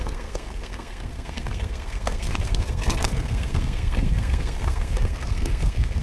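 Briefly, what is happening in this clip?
Wind buffeting the microphone over the crunch and rattle of a 2019 Trek X-Caliber 9 29er hardtail mountain bike's tyres rolling over a gravel and dirt track, with many small clicks and knocks from stones and the bike.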